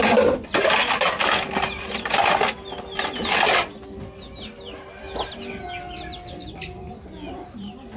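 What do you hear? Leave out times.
Chickens clucking.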